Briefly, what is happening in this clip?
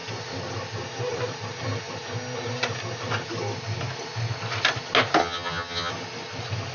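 Scattered light clicks and taps of hard 3D-printed PLA fuselage parts being handled and pressed together.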